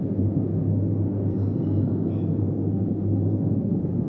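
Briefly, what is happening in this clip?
A steady, loud, low rumbling noise outdoors with no clear pitch.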